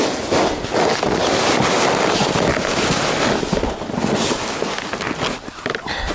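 Close rustling, scraping and crunching as a person handles ice-fishing gear and shifts on snow: a busy string of short scrapes and knocks that dies down a little before the end.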